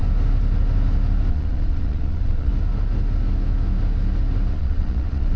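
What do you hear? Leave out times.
A running engine's steady, loud low drone.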